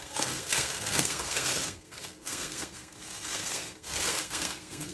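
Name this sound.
plastic wrapping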